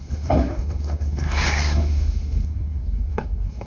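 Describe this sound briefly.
Handling noise from a phone held inside a cleaned diesel particulate filter's pipe.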